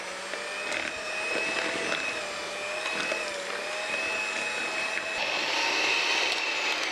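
Miyako electric hand mixer running with a steady whine, its beaters churning a thick sweet-potato batter in a plastic bowl, with a few clicks of the beaters against the bowl. It gets louder about five seconds in and winds down at the very end.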